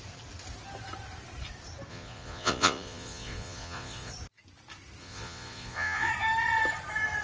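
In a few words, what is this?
rooster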